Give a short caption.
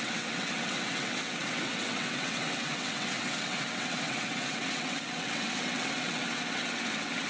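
Railway ballast-cleaning machine at work: its engines running steadily while the toothed digging wheel churns through track ballast, a constant dense noise of machinery and grinding stone with a faint steady hum.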